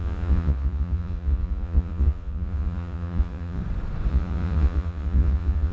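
Wind buffeting the microphone over the low rumble of a Harley-Davidson Street 500's V-twin engine, cruising steadily along a street.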